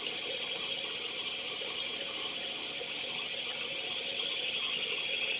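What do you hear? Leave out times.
Water running steadily from a bathroom sink tap.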